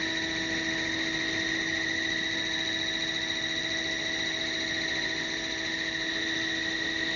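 Processing machinery running: a steady high-pitched whine over an even hiss, unchanging throughout.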